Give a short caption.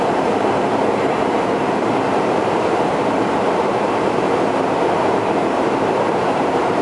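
Steady cabin noise of a Bombardier CRJ-200 in flight: an even rushing roar from its two rear-mounted GE CF34 turbofans and the air streaming past the fuselage, unchanging throughout.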